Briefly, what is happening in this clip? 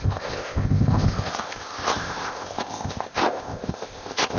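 Footsteps on snow-covered rocky ground.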